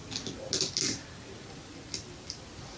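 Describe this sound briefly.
A few small clicks and taps of metal fishing-reel parts being handled and fitted onto the reel body.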